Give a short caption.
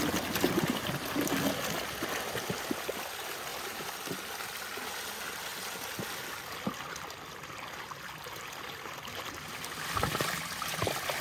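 Water splashing and running over fresh cucumbers as they are washed on a metal table, with short knocks of the vegetables being handled.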